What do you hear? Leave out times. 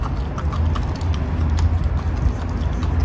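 A husky chewing and crunching raw chicken backs, with irregular sharp cracks of bone over a steady low rumble.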